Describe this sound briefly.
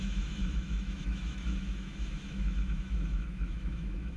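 Steady low rumble of a vehicle driving along a street, with wind rushing over the microphone.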